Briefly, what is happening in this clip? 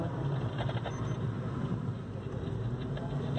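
Suzuki Swift Sport's 1.4-litre Boosterjet turbo four-cylinder engine heard from inside the cabin while driven on track, over steady road and tyre noise.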